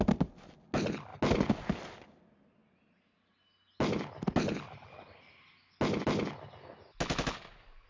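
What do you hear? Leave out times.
Machine-gun fire in about ten short bursts, each made of rapid shots that trail off in an echo.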